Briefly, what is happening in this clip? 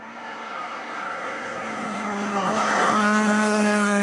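Rally car engines at high revs.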